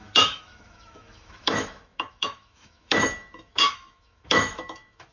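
A carbon-steel knife blade forged from an old saw blade chopping repeatedly into a galvanized steel square tube: about six hard metallic clanks with a couple of lighter taps between them, some leaving a short ring.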